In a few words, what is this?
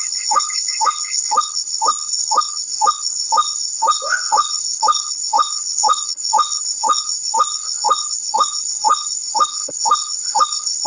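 waterhen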